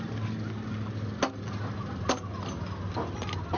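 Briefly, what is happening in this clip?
Hand tools clinking, knocking and scraping on the steel pinion assembly of a truck differential held in a vise, with a wrench on a long pipe extension. A steady low machine hum runs underneath.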